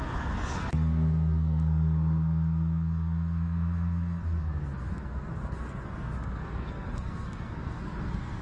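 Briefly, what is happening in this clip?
Outdoor street noise with motor traffic, in several cut-together stretches.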